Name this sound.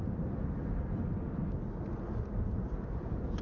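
camera shutter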